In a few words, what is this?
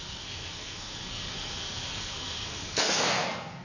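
rifle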